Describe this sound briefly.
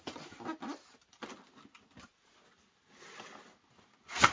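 Cardboard box being handled.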